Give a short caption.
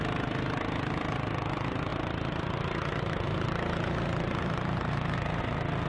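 Wooden longboat's small petrol engine running steadily, close by and loud, as the boat moves through fast, high river water. Water rushes along the hull.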